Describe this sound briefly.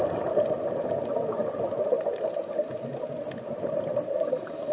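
Underwater ambience.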